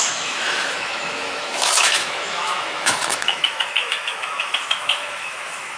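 A run of short, high chirps at about five a second from a small animal, starting about three seconds in, with a rustle about two seconds in.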